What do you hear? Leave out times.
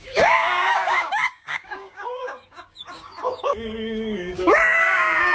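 People screaming in fright and laughing.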